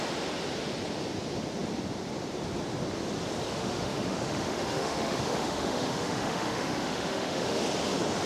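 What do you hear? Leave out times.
Sea surf breaking and washing up a sandy beach: a continuous rush of water that swells several times as waves break.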